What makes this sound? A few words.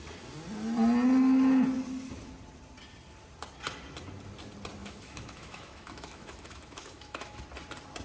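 cow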